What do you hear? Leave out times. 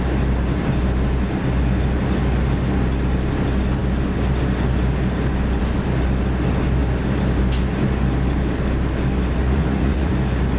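JNR KiHa 47 diesel railcar's engine idling steadily while the car stands at a station, heard from inside the cabin as a constant low rumble.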